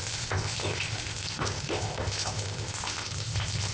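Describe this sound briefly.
Cashew nuts and raisins sizzling in hot ghee in a nonstick pan, stirred with a wooden spatula that knocks and scrapes against the pan many times.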